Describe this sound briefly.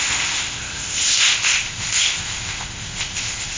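Dry, papery red-onion skin crackling and plastic gloves crinkling as the onion is peeled and its outer layer pared off with a knife, in short irregular rustles and crackles.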